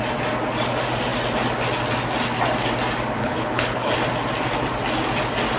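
Steady low hum and hiss of room noise, with faint rustling of plastic packaging and cables being handled.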